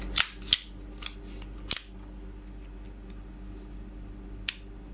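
Sharp clicks and clacks of a VFC Sig M17 gas blowback airsoft pistol's slide being drawn back and handled. There is a quick cluster of about four clicks in the first two seconds, then a single click near the end.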